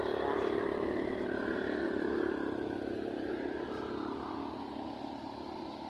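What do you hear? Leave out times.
A motor vehicle passing on the road.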